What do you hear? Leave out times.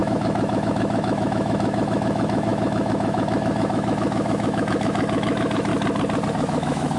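2000 Chevy Silverado's 5.3-litre V8 idling cold through straight-piped true dual exhaust with no mufflers. It runs loud and steady, its tone shifting a little now and then.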